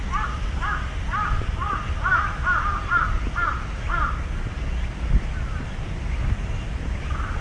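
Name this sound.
crow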